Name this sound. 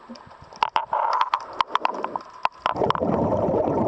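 underwater camera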